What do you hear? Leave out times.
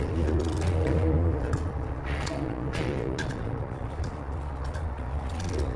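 Ratchet wrench clicking in short irregular runs as it turns the small M10 and M8 bolts on the head of a 132 kV cable termination, over a steady low hum.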